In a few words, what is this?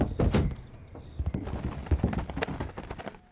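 door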